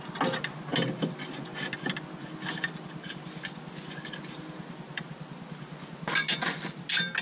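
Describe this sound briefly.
Scattered metallic clicks, clinks and knocks as a front CV axle's splined shaft is fitted into the hub and the steering knuckle is handled and lined up with the strut.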